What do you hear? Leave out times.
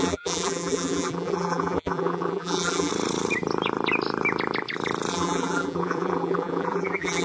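A long-haired grey tabby cat purring steadily.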